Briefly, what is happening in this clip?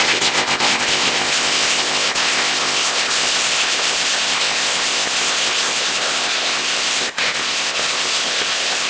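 A long string of Tết firecrackers going off in a dense, continuous rattle of rapid bangs, loud throughout, with two very brief lulls.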